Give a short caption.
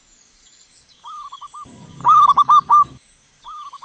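Zebra dove (perkutut) cooing: a short note.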